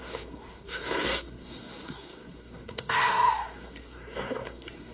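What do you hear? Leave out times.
Close-up eating sounds of a person eating instant udon noodles: several short separate bursts of slurping and chewing spread through.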